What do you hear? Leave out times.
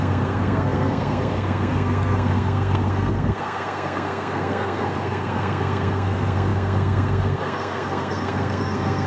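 Truck-mounted crane's engine running steadily while it lifts an overturned dump-truck cab, its low hum dropping away and coming back a few times, with people's voices in the background.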